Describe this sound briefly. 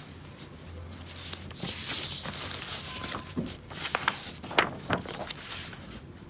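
Sheets of drawing paper rustling and crinkling as they are handled and swapped, in several bouts with sharp crackles.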